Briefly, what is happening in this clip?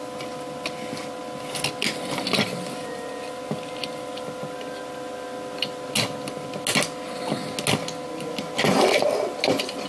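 Plastic parts of a large Transformers Dark of the Moon Ultimate Optimus Prime figure clicking and clattering as it is handled and its parts are moved. The clicks and knocks are irregular, sometimes in quick clusters, over a faint steady hum.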